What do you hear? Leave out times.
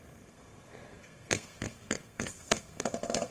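Acrylic fake nails tapping and clicking on a hard object: a few scattered clicks.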